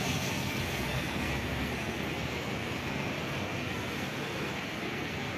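Steady rushing noise of heavy rain, with the low hum of idling diesel bus engines underneath.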